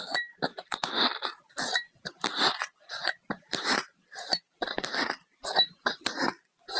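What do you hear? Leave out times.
Kinetic sand being cut and crunched.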